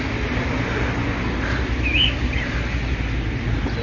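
Steady low outdoor city rumble, with one short bird chirp about two seconds in.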